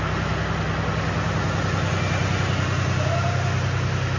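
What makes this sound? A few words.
engine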